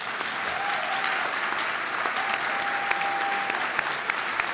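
Audience applauding, a dense steady clatter of many hands with sharp individual claps. A thin steady tone sounds over it for about a second and a half around the middle.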